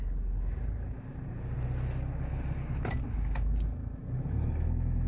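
A car driving, heard from inside the cabin: steady low engine and road rumble, with two short clicks a little past halfway.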